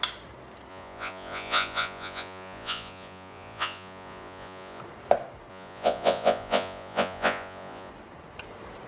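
Spoon clinking and tapping against a glass bowl as almond butter is scraped out into a food processor jar: a string of sharp, irregular taps in two bunches, the later bunch louder.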